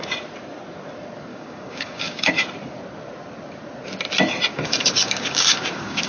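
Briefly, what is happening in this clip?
Scattered clicks and knocks of a knife and food being handled on a plastic plate.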